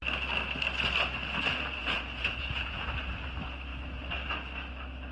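CASE hydraulic excavator tearing down a wooden house: its diesel engine runs with a steady low hum and a high whine, under repeated cracks and crunches of splintering timber and falling debris. The sound starts abruptly, and the cracking is most frequent in the first three seconds.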